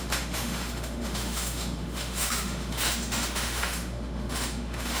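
Handling noise from jewelry and a necklace display bust being handled by hand: scattered rustles and light clicks over a steady low hum.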